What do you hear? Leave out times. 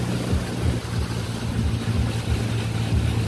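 Boat engine running steadily at cruising speed, a constant low drone, with water rushing along the hull.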